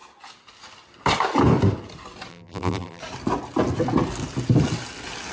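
Cardboard packaging and a plastic bag being handled: light taps at first, then from about half a second in loud rustling and crinkling with knocks as parts are pulled out of a box.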